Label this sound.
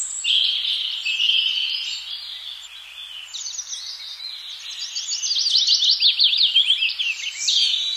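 bird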